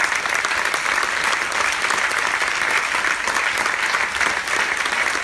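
Audience applauding, a steady dense clapping that holds at the same strength throughout.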